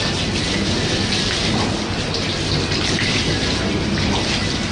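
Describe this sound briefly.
Water from a garden hose running steadily and splashing onto a dog's coat and the wet concrete floor, with scattered small splashes and drips.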